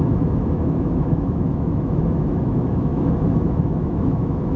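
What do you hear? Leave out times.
Steady, loud low rumble of an Airbus A321-231 airliner's cabin, heard from a window seat beside the wing: the IAE V2500 turbofan engines running at climb power after takeoff, with airflow noise.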